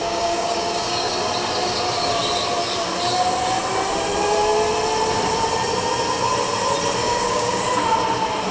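Electric go-kart motor whining, its pitch rising and falling as the kart speeds up and slows through the bends, over tyre and wind noise.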